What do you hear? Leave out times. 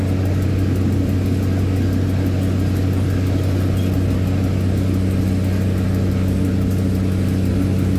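Diesel train engine running steadily under way, a constant low drone.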